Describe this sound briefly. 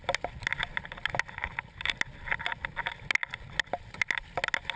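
Mountain bike rattling and clattering over a rough, muddy trail, with tyre rumble underneath.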